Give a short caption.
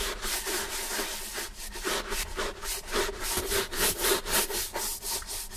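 Horsehair shoe brush swept quickly back and forth over a leather boot, dusting it off.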